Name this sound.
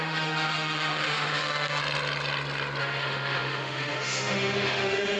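aircraft engine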